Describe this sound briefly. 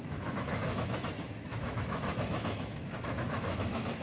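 Intermodal freight train's cars rolling past close by, wheels clacking over rail joints in a steady, regular rhythm over a continuous rumble.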